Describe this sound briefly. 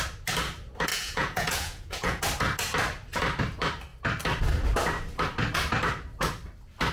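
Cleavers chopping mutton.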